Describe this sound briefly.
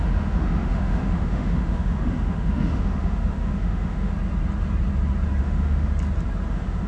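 Norfolk Southern diesel-electric locomotive engine running with a steady low drone as the unit rolls slowly away along the yard track, the sound slowly fading.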